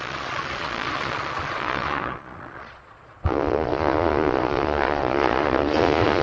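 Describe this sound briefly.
Wind rushing over the microphone of a phone carried on a moving motorcycle.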